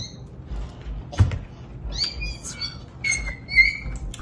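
Puppies whimpering in a string of short, high squeals of wavering pitch, a sign that they want out. A sharp knock comes about one and a half seconds in, and another near the end.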